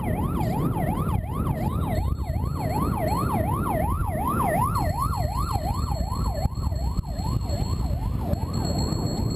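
Emergency vehicle siren in fast yelp mode, its pitch sweeping up and down about two to three times a second, loudest midway and fading toward the end.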